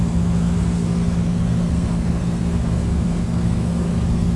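Steady electrical hum, a constant mid-low drone with no change, from the bench high-voltage power supply feeding the meter under test.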